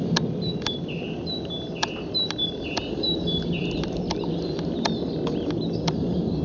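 Steady low rumble of a Boeing KC-10A's three turbofan engines as the tanker passes high overhead. Over it a small bird repeats a short phrase of two descending notes about once a second, and sharp clicks are scattered throughout.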